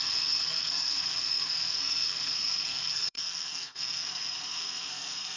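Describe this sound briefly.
Electric food processor motor running, puréeing sweet corn with egg and sugar: a few clicks.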